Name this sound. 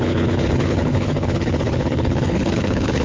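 race car engine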